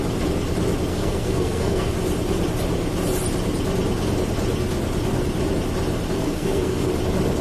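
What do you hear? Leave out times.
Steady low mechanical hum at an even pitch and level, with a few faint brief rustles over it.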